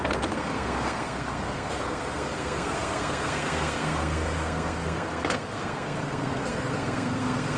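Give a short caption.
Street traffic with a steady low engine hum.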